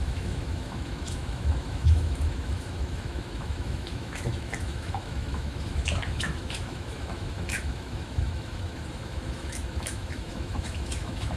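Pomeranian dogs chewing pieces of grilled beef: scattered wet smacks and sharp little clicks over a steady low rumble.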